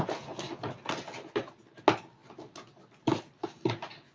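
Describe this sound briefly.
Cardboard tool box being packed and closed by hand: rustling and scraping of the box and packing, broken by several sharp knocks and taps as the jigsaw and its flaps are pushed into place.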